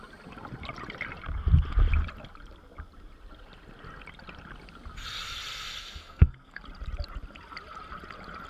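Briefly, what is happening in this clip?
Scuba regulator breathing heard underwater.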